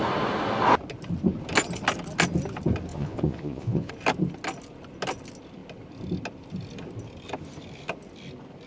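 A loud, steady rushing street noise that stops abruptly after about a second and a half. Then come irregular sharp metallic clinks and knocks: hand tools and metal parts being handled under a car's open hood.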